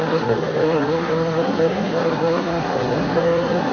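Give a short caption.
Yamaha XJ6's inline-four engine running steadily under way with a steady rush of wind.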